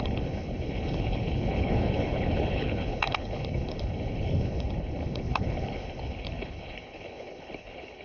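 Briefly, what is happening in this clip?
Mountain bike rolling down a rocky dirt singletrack: a low rumble of tyres over the ground, broken by many sharp clacks and knocks as the bike jolts over rocks.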